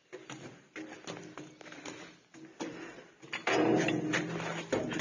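Footsteps of sandals on a steel staircase with checker-plate treads: irregular knocks and clanks on the metal steps. About two-thirds through comes a louder clang that rings on for about a second.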